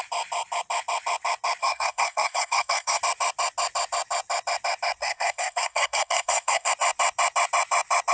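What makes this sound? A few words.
model locomotive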